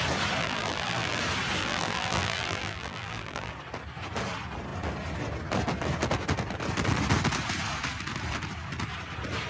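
Wind rushing over the microphone of a phone riding on a moving Can-Am Spyder three-wheeled motorcycle, a steady roar with a run of heavier buffeting thumps from about five and a half to seven seconds in.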